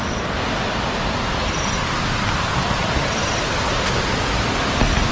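Steady outdoor rushing noise with uneven low rumbling, with a few faint high chirps recurring.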